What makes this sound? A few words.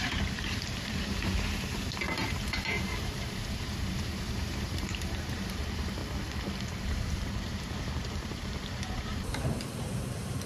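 deep frying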